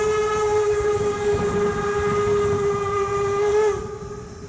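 Steam locomotive whistle blowing one long, steady blast that cuts off about four seconds in, over the low rumble of the working train.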